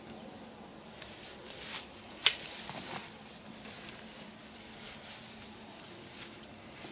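Scattered crisp rustles and crunches of grass and soil being worked while shrub saplings are planted, the loudest cluster about one and a half to three seconds in.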